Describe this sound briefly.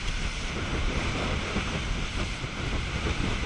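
Steady rush of water and spray along the hull of a fast aluminium passenger boat, with wind buffeting the microphone.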